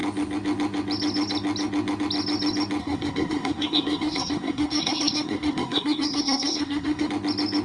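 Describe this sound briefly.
A steady machine hum runs throughout, with domestic chicks peeping in short high cheeps.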